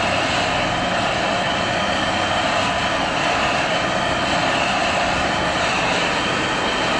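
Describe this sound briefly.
Gas wok burner roaring steadily under a hot wok, with a metal spatula knocking and scraping against the wok now and then.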